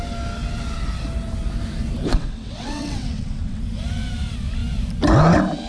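Small FPV quadcopter's motors whining, with a steady low rumble; the pitch rises and falls with the throttle. Near the end comes a short, loud burst.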